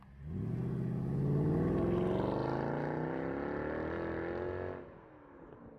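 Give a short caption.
Mercedes-Benz C63 AMG (W204) with its 6.2-litre M156 V8, accelerating hard in several full-throttle pulls, the exhaust note climbing steadily through the revs. In the last pulls the revs rise and fall several times in quick succession.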